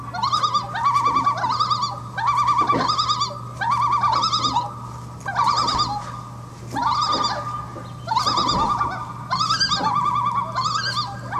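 A person making really weird animal-like noises with their voice: short, rapidly warbling high trills, repeated about once a second, over a steady low hum.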